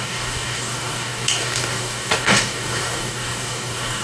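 Hands handling a white dust bag and care cards: a few small clicks and rustles, the sharpest about two and a half seconds in, over a steady low hum.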